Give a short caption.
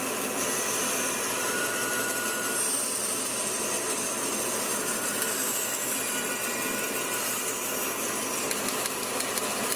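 Bandsaw running and cutting a small basswood blank, with a dust-collector vacuum running alongside in a steady, even noise.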